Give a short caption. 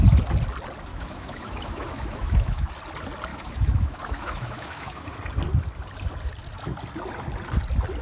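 Water rushing and splashing past the stern of a Sadler 290 sailing yacht under way, a steady hiss with irregular low rumbling swells of wind buffeting the microphone.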